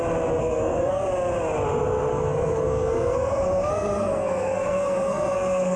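FPV quadcopter's brushless motors and propellers whining, heard through its own onboard camera, the pitch wavering up and down as the throttle changes.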